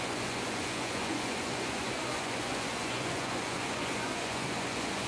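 A steady, even rushing noise with a faint low hum beneath it.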